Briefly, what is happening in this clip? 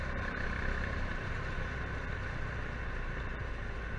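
Ken-Bar Streaker go kart's ex-dirt-track racing engine running hard at speed, heard on board.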